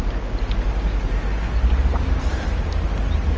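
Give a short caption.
Wind rumbling on the microphone.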